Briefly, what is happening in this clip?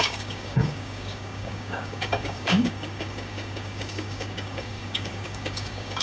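Metal spoons clinking against plates and glass bowls at a meal: a handful of scattered sharp clinks.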